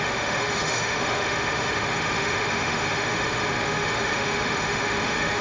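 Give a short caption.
Flatbed tow truck's engine running steadily at idle, with a constant hum.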